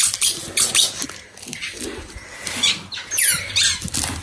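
Squeaky dog-toy tennis ball being handled: faint clicks and rubbing, then one short falling squeak about three and a half seconds in.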